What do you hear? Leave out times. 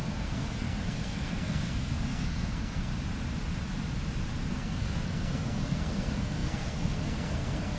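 Ocean surf heard as a steady low rumble, with no single wave crash standing out.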